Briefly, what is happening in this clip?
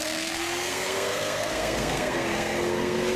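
1971 Chevelle's 505-cubic-inch big-block V8 making a full-throttle drag-strip launch.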